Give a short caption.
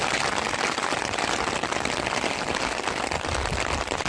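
Heavy rain falling, a steady hiss that holds at an even level.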